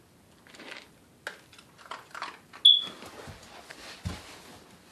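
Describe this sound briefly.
Small dog crunching dry kibble from a plastic bowl: irregular crunches, with pieces clicking against the bowl.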